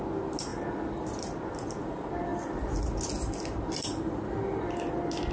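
Small scattered clicks and scrapes of a screwdriver and plastic and metal kit parts being handled while a shock absorber is screwed onto its plastic mount, the sharpest click about three and a half seconds in, over a faint steady hum.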